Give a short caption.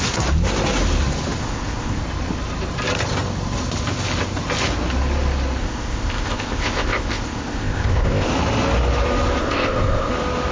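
Modified Dodge Neon driving slowly over a rough dirt trail: a low engine and road rumble with the body and suspension knocking over bumps.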